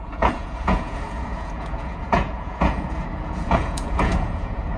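Train wheels clacking over rail joints, heard from inside a slowly rolling railroad car: three pairs of sharp clicks about a second and a half apart, over a steady low rumble.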